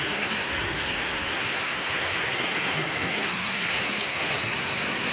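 Shallow river rushing over rocks, a steady, even hiss of flowing water.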